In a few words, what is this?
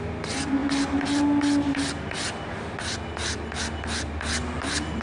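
sanding block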